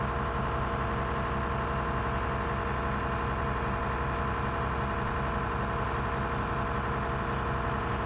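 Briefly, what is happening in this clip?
Heavy diesel engine idling steadily.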